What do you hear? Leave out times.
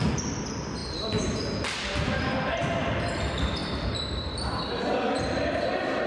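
Basketball game sounds in a gym hall: players' voices and shouts over the ball bouncing on the court floor.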